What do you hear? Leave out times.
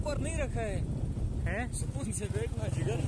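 Motorcycle engine running steadily under way on a gravel track, with a person's voice rising and falling in pitch over it.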